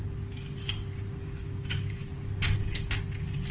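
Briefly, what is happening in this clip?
Kitchen knife paring the rough skin off a yam: a string of short, irregular scraping cuts.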